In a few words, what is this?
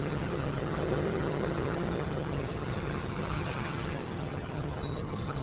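ocean waves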